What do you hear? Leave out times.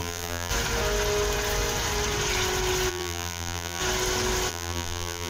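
Veal pieces sizzling in hot oil and butter in a cast-iron kazan: a steady frying hiss while more meat goes in and is stirred with a wooden spoon.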